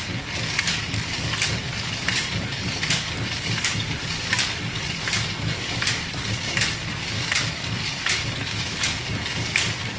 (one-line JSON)
{"title": "enscherange, rackesmillen, gear drive - enscherange, rackesmillen, gear drive 02", "date": "2011-09-23 21:46:00", "description": "On the first floor of the mill. The sound of the gear drive and the silent sound of milled flour recorded inside the mechanic.\nEnscherange, Rackesmillen, Zahnradgetriebe\nIm ersten Stockwerk der Mühle. Die Klänge des Zahnradgetriebes und das leise Rieseln von gemahlenem Mehl aufgenommen innerhalb der Mechanik\nAu premier étage du moulin. Le bruit de l’engrenage et le léger bruit de la farine moulue, enregistrés à l’intérieur du mécanisme.", "latitude": "50.00", "longitude": "5.99", "altitude": "312", "timezone": "Europe/Luxembourg"}